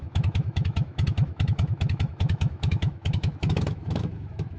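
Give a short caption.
Harley-Davidson Shovelhead 45-degree V-twin idling with a steady train of exhaust pulses.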